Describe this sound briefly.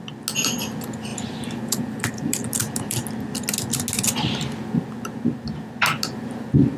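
Typing a short word on a computer keyboard: a quick, uneven run of key clicks.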